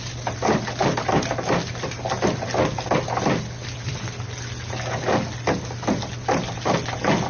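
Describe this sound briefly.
Water from a garden hose overflowing a rain gutter and pouring down in a steady splashing stream.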